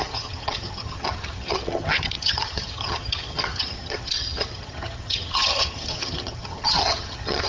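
Close-miked eating sounds of a person biting and chewing crisp pan-fried crucian carp: irregular crunches with a few louder ones past the middle.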